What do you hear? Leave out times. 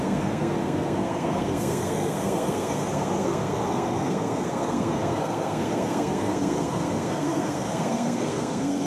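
London Underground train on the far platform pulling away, with a steady low rumble.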